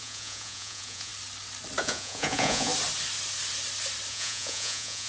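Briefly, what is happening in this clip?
Mushrooms and onions sizzling in hot bacon fat in a frying pan.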